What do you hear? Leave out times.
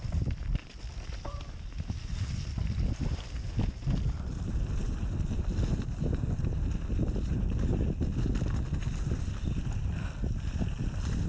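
Wind buffeting an action camera's microphone on a mountain bike ride down a dirt trail, a steady low rumble broken by many short knocks and rattles from the bike and tyres going over rough ground.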